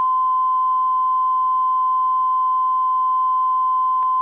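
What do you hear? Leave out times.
Steady single-pitch line-up test tone at the head of a videotape, played with the colour bars.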